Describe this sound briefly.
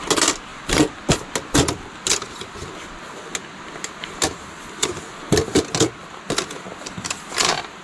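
Irregular clicks, scrapes and knocks of small things being handled and moved about.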